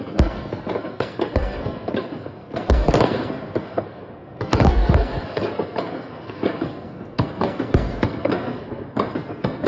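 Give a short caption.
Many fireworks going off at once.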